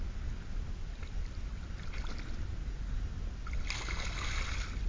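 A hooked weakfish splashing at the water's surface as it is led in by hand, one short splash about four seconds in, over a steady low rumble of wind on the microphone.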